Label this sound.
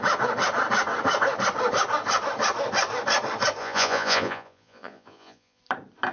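hand saw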